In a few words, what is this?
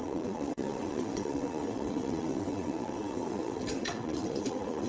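power press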